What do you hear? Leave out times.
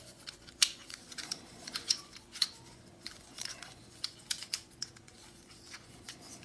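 Plastic clicks and clacks of a pyraminx-type twisty puzzle being turned and worked by hand, coming irregularly.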